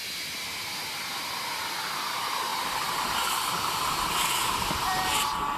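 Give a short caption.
Steam locomotive blowing off steam with a loud hiss that grows louder.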